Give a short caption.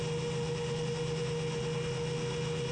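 Electric motors and 7-inch propellers of a TBS G2 long-range FPV quadcopter making a steady whine at cruise throttle.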